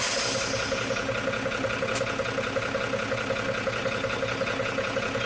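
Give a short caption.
Unic 75 PC 4x4 fire truck's engine idling steadily.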